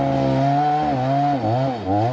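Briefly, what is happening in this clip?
Two-stroke Newwest chainsaw with a 22-inch bar cutting into a fallen sonokeling (Indian rosewood) log, its engine pitch rising and falling over and over as the throttle is worked through the cut.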